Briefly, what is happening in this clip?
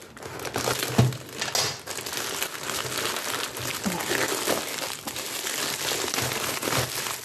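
Plastic shipping pouch crinkling and rustling as it is handled and opened by hand.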